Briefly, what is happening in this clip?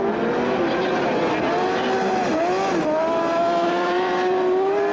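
Carcross buggies racing, their motorcycle engines revving high, the pitch climbing through each gear and dropping as they shift and lift for corners. More than one engine is heard at once, their pitches crossing.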